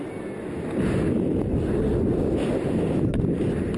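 Wind buffeting the action camera's microphone during a tandem paraglider flight, a loud low rushing that gets louder about a second in.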